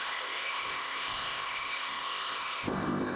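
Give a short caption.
Jet engine on the back of a drag-racing school bus, running: a loud, steady rushing noise with a high turbine whine on top that wavers a little.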